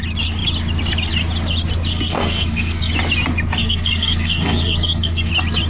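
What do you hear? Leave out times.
A brood of chicks peeping in quick, high chirps over a steady low hum.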